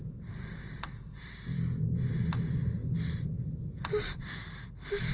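A woman's quick, frightened breathing, short gasping breaths in and out. A sharp click sounds about every second and a half, and a low hum comes and goes twice.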